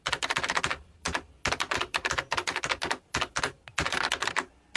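Rapid runs of sharp clicks, several a second, broken by short pauses, as of keys being typed.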